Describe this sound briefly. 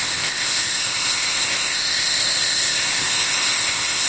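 A few sharp knocks.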